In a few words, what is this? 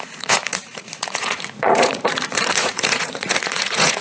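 plastic wrap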